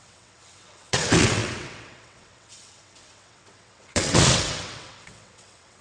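Two aikido breakfalls, about three seconds apart: each time the thrown partner's body and arm slap hard onto the mat in a quick double smack that echoes briefly around the hall.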